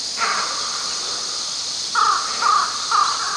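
A bird calling: one short call less than half a second in, then three short calls about half a second apart past the middle.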